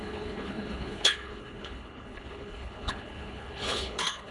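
Sharp metallic clicks and clinks, the loudest a little over a second in and a pair near the end, with a short scraping rush just before them, as a rod is worked down the barrel of a homemade air gun.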